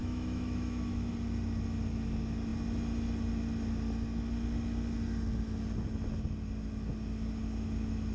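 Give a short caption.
Snowmobile engine running at a steady cruising pitch while the machine is ridden, heard from the rider's seat.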